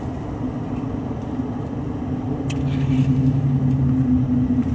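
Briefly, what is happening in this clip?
Steady hum of a car heard from inside the cabin.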